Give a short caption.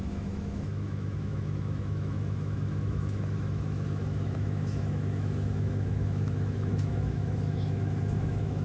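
Inside a 485-series electric express train car pulling out of the station: a steady low electrical hum with a rumble that grows slightly louder as the train gathers speed.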